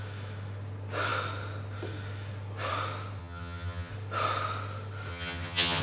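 Heavy, laboured breathing of an exhausted boxer, a breath about every second and a half, with a couple of sharper, louder breaths near the end.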